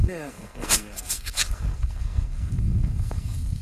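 Wind rumbling on the microphone, with a brief voice near the start and a quick run of four or five sharp rustles or clicks about a second in.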